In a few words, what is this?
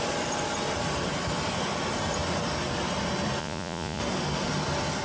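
machine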